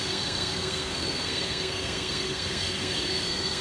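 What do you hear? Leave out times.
Boeing 767's twin turbofan engines running at ground idle, a loud, steady jet whine with a high, piercing whistle over a lower hum.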